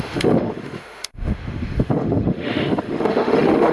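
Wind buffeting the microphone of a handheld camera, a loud uneven rumble, cutting out abruptly for a moment about a second in.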